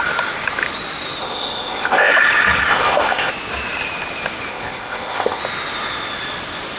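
Water splashing and lapping around a camera held at the surface, with one louder splash about two seconds in and a few small clicks.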